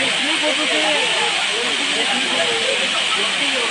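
Waterfall pouring onto rock close by: a loud, steady rushing hiss. People's voices talk underneath it.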